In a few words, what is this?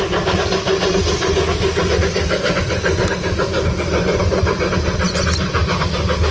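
steam locomotive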